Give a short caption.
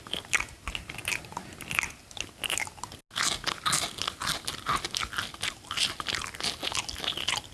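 Close-miked eating sounds: dense, rapid crunching and chewing of fast food.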